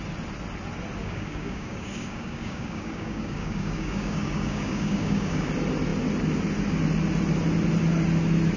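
Mercedes-Benz OH 1526 coach's diesel engine running as the bus pulls away and turns, its drone growing louder and stronger from about three and a half seconds in. A short hiss of released compressed air about one and a half seconds in.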